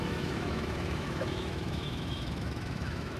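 Steady road traffic with a low engine hum.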